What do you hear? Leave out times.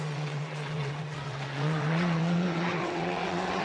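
Rally car engine running at high revs as the car speeds along a stage.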